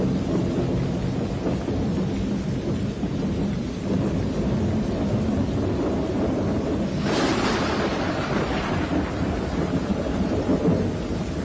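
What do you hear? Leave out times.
Thunderstorm.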